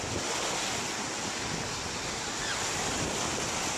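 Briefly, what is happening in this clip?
Small surf breaking and washing up the sand in a steady rush of water.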